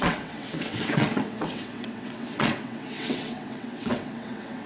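A toddler's footsteps in a man's oversized shoes: irregular clomping knocks on a hard floor, about six in all, the loudest about two and a half seconds in.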